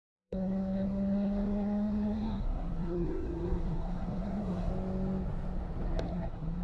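Renault Sandero RS's 2.0-litre four-cylinder engine heard from inside the cabin, running steadily on track, with a slight drop in pitch about two seconds in. The sound cuts out completely for about a second near the start.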